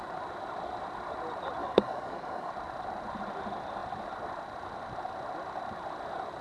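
Steady rushing noise of a boat under way, its motor and the water along the hull blending into an even wash. A single sharp click about one and a half seconds in.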